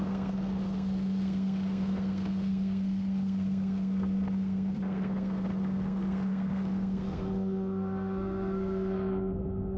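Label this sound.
boat motor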